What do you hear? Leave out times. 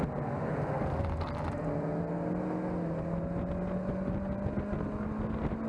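Mazda MX-5's four-cylinder engine accelerating on track, its pitch rising slowly.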